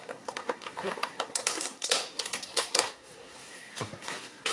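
Molded plastic toy crate being handled and opened by hand: an irregular run of sharp plastic clicks and taps, thickest in the middle.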